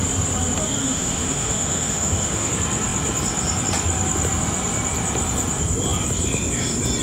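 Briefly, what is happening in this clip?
Crickets chirring in a steady, unbroken high trill.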